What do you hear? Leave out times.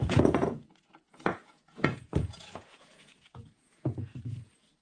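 Ball-peen hammer tapping a punch to drive out the roll pin that holds the cam on a shaft in a Bridgeport variable-speed head's gear housing, in irregular knocks and taps.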